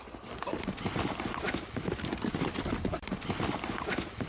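Quick, irregular footsteps crunching over dry desert ground and brush, several sharp crunches a second.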